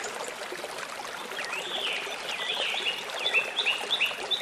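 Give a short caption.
Small garden songbirds chirping.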